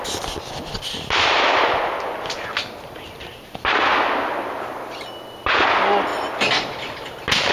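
Shotgun shots at clay targets: four sharp blasts a second or two apart, each trailing off in a long echo. The last, near the end, is the loudest.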